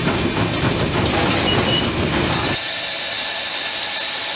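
Steam locomotive heard from the cab: a low, clattering running rumble for about three seconds, then a loud, steady hiss of escaping steam takes over as the rumble drops away.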